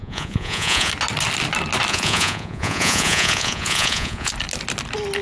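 Small loose pebbles clattering against one another and on a brick ledge as a toddler's hands sweep and push them off: a quick run of light clicks and rattles, easing off briefly about two and a half seconds in.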